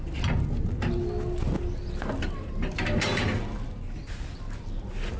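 Plastic carry bag rustling and crinkling as it is handled and opened, in irregular crackles with one louder crinkle about two and a half seconds in.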